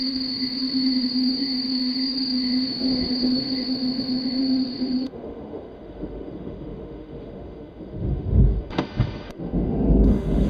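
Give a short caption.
Eerie drone of several steady held tones.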